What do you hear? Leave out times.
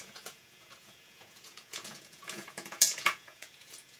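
Interlocking plastic building-block panels being pulled apart and dropped onto a tabletop: irregular sharp plastic clicks and clatters, some in quick clusters.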